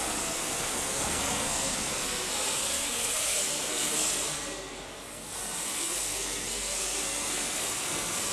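A steady, hiss-like rushing background noise, with no distinct events, that dips briefly for about a second in the middle.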